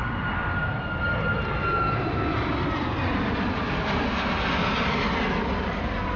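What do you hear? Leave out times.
Jet airliner climbing out low overhead, its engines a loud steady rush with a high whine that slowly falls in pitch.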